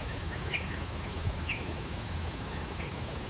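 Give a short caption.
Steady high-pitched drone of forest insects, such as cicadas or crickets.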